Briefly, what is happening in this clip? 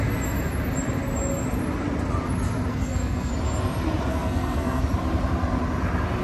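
Busy city road traffic.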